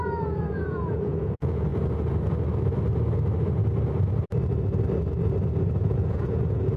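Steady airliner cabin noise: the jet engines and rushing airflow make a constant roar with a steady hum, heard from a window seat beside the engine during descent. The sound cuts out completely for an instant twice.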